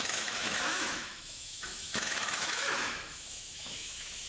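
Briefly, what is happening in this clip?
Pneumatic air tool running in a dozen or more short bursts with a hissing air exhaust, typical of an air ratchet running out the bolts of a transaxle's housing covers.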